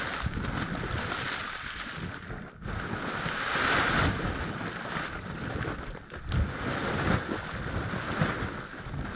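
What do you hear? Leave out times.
Mud volcano venting steam.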